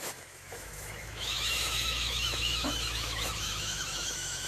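Electric motors and gearboxes of RC crawler trucks whining as they climb, the pitch wavering with the throttle. The whine fades briefly just after the start and comes back louder about one and a half seconds in.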